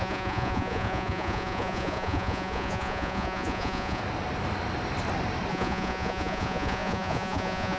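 DHC-6 Twin Otter floatplane's two turboprop engines heard from a distance as it comes in to land on the water: a steady low drone with a faint steady whine over it.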